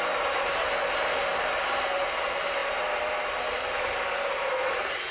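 Drill spinning a 2-1/8 in. bi-metal hole saw through a hollow-core wooden door: a steady motor whine over the rasp of the saw teeth cutting wood. The motor slows near the end.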